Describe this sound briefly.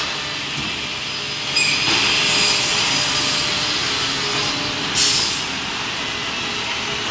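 Woodworking factory machinery running steadily.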